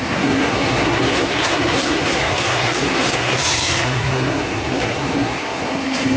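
A hand rubbing and pressing grout into the joints of glossy textured wall tiles: irregular scraping strokes, heaviest in the first half, over a steady low hum.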